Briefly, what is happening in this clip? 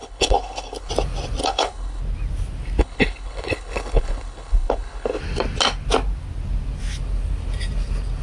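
Jigsaw puzzle pieces being handled and pressed into a wooden frame-tray puzzle: sharp clicks and taps in a few quick clusters, with faint rustling between.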